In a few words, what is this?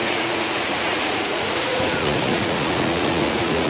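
waterfall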